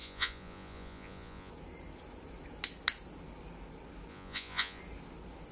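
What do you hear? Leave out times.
Button on a cordless portable USB humidifier pressed by a thumb.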